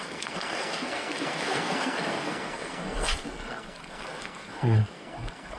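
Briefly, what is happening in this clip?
Water washing against shoreline rocks, a steady hiss.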